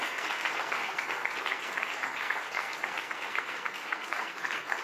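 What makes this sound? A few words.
crowd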